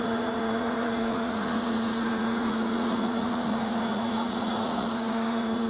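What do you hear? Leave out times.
Motoyama electric high-pressure washer (650 W, rated up to 135 bar) running steadily, its pump motor giving a constant hum under the hiss of the water jet spraying against a scooter.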